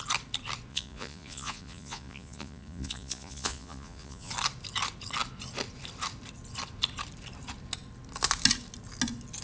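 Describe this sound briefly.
A thin slab of ice being bitten and chewed close to the microphone: irregular runs of crisp crunches and cracks.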